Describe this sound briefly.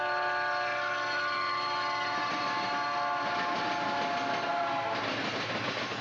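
Freight train passing a grade crossing.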